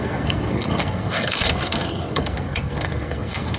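Small metal parts and tools handled on an engine's hoses and hose clamps at the throttle body: scattered sharp metallic clicks and clacks, the loudest about one and a half seconds in, over a low steady hum.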